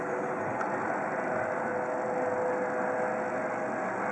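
Steady engine drone with a few faint held tones running through it.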